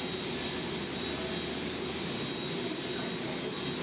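Airbus A380's four turbofan engines at low taxi thrust: a steady rush of jet noise with a thin, steady high whine.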